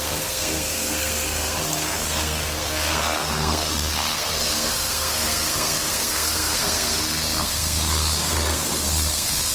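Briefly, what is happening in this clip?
Pressure washer running, its motor humming with a hiss of water spray as the jet blasts the fibreglass deck.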